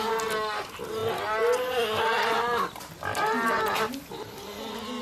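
A cow mooing three times in drawn-out calls. The middle call is the longest and wavers in pitch.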